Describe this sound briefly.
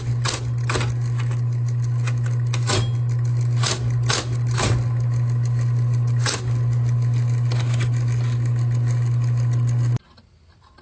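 Commodore 1526 (MPS-802) dot-matrix impact printer printing a test line: a steady hum with a dozen or so sharp clacks at uneven intervals.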